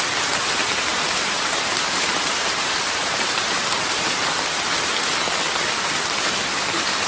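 Steady, soft rainfall: an even hiss with the odd louder drop.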